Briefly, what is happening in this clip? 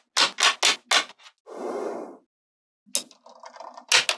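Small magnetic balls snapping onto one another with sharp clicks, some single and some in quick runs of three to five, between stretches of softer rustling as balls are shifted against each other.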